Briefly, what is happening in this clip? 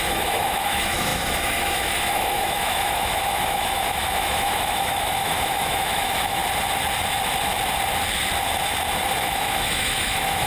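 Arctic Cat ZR4000RR snowmobile running steadily while riding across lake ice, its engine and 90-stud track together with rushing wind.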